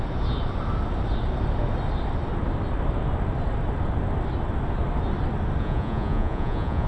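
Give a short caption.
Outdoor ambience dominated by a steady low rumble of wind buffeting the microphone.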